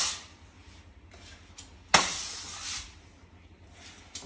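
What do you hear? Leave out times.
Metal scraper and spatula scraping melted chocolate off a countertop and against the rim of a bowl. There are about five scrapes, each starting with a sharp clack.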